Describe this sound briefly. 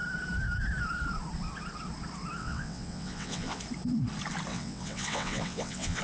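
Wading in a shallow creek: water sloshing and small splashes around the legs, with scattered knocks and a few soft low thuds.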